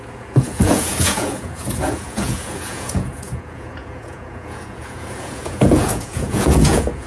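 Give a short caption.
Irregular knocks, bumps and rustling.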